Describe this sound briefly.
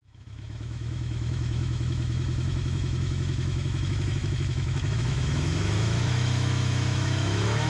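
Honda CB750 Four's air-cooled inline-four running through its exhaust, idling with throttle blips.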